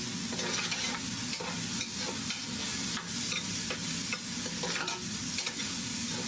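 Onions frying in a large aluminium stockpot with a steady sizzle, while a long spoon stirs them and knocks and scrapes irregularly against the pot.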